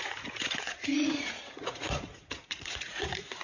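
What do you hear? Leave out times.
Cardboard gift box being opened by hand: flaps and card packaging rustling and scraping.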